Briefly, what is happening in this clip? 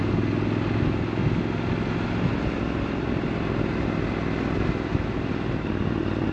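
Triumph Scrambler 1200 XC's 1200 cc parallel-twin engine under way on a ride, its pitch rising as it accelerates, stepping down at gear changes and falling as it eases off.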